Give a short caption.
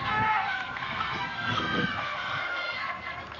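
Several voices shouting over one another, in short rising-and-falling calls: players and spectators yelling during play in a soccer match.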